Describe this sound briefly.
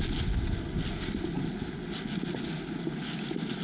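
Outdoor ambience: a steady hiss with a few faint, light taps.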